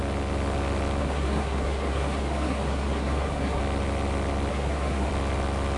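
Paramotor engine and propeller running steadily in flight, a loud, even drone with no change in pitch.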